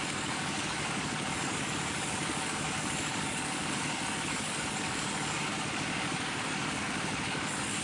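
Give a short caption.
Log bandsaw mill running steadily and sawing lengthwise through a teak log.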